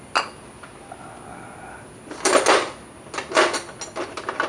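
Metal tools and small carburettor parts being handled on a hard work surface: a sharp knock about a third of a second in, a loud clatter about halfway, then a run of lighter clinks.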